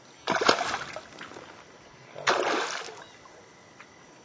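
A hooked walleye thrashing at the surface beside a canoe, splashing twice: about half a second in and again about two and a half seconds in.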